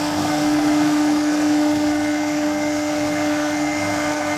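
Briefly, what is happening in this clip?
CNC router spindle spinning up.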